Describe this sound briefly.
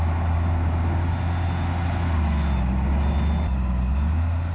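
Heavy diesel engine of earthmoving machinery running steadily under load.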